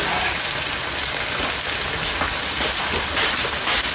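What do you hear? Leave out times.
Pork-and-tofu sisig with egg sizzling in a frying pan on a gas stove: a steady frying hiss with a few scattered pops and crackles.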